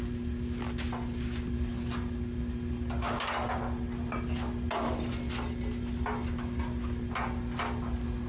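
Scattered metal clunks and knocks as a radiator and the truck's sheet-metal radiator core support are handled and set in place, the two loudest about three and five seconds in. A steady hum runs underneath.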